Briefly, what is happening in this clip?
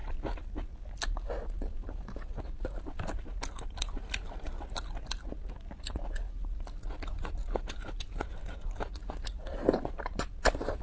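Close-miked eating of wide noodles and vegetables in spicy broth: steady wet chewing full of sharp mouth clicks, with a few louder slurps as food is drawn in.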